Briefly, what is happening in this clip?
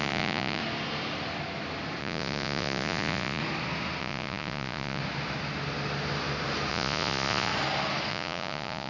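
A column of diesel farm tractors driving past one after another, engines running and tyres on the road, the sound swelling each time a tractor passes close.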